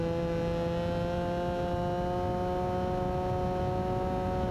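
RC plane's motor and propeller heard from the onboard camera, a steady buzzing drone at full throttle whose pitch creeps up slightly, over a low rush of wind on the microphone.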